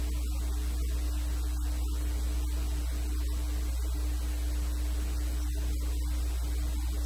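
Steady low electrical hum with a faint even hiss, and no speech.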